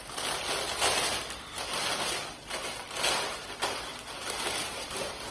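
Packaging rustling in the hands as it is unwrapped to take out a tote bag, in uneven swells.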